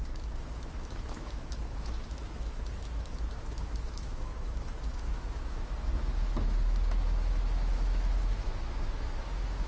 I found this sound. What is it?
Soundscapes > Nature
Rainy forest
Field recording of a forest with light rain, cars can be heard in the distance
field-recording, forest, wind